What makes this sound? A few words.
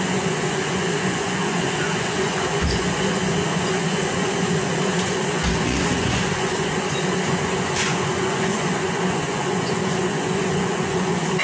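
dishes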